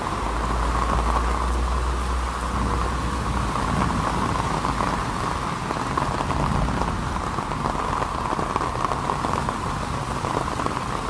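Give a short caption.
Heavy tropical rain falling steadily on an umbrella overhead and on the wet pavement and road.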